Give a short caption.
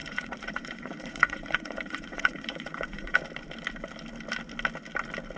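Underwater crackling: a dense, irregular patter of sharp clicks and snaps.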